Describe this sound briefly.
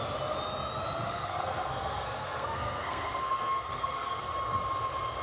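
Jet airliner engines spooling up under power.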